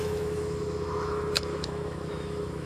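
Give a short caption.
An engine running steadily: a low drone with a steady whine above it.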